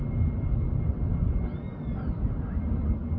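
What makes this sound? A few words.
background rumble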